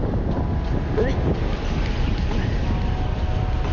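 Wind buffeting the microphone in a loud, uneven rumble, over surf washing on the rocks below.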